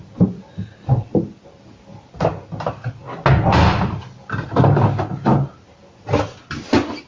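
Laundry being handled and pushed into the drum of a Gorenje front-loading washing machine, with short knocks and rustles. The machine's door is shut with a loud knock a little after three seconds in, and the plastic detergent drawer is pulled open with a knock near the end.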